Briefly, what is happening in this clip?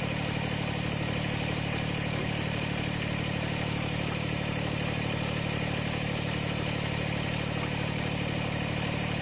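Kubota BX25D subcompact tractor's three-cylinder diesel engine running steadily.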